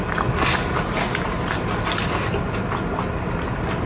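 A person chewing a mouthful of food, with faint, irregular wet mouth clicks.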